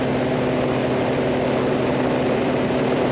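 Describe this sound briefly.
Propellers of the camera aircraft running at a steady speed, a constant hum made of several even tones over a rushing haze.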